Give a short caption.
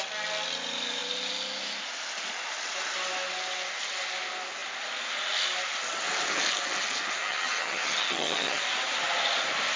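Two diesel dump trucks launching in a drag race, their engines running hard at full throttle.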